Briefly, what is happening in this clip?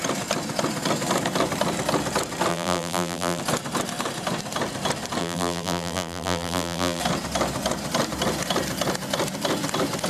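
The twin steam engines of a quarter-scale live steam logging donkey are running with a rapid, even beat.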